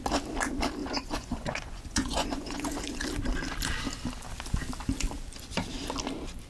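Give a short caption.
Close-miked chewing and wet mouth sounds of someone eating Korean blood sausage (sundae), a dense run of small irregular clicks and smacks.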